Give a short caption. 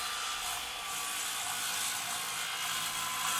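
Circular saw starting abruptly and running through a cut, a steady hard whine with a gritty top.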